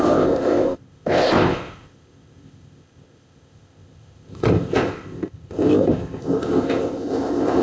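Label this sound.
plastic box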